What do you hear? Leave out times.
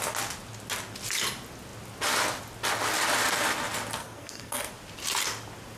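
Rice pasta being stirred in a pot of boiling water: irregular scraping and splashing bursts.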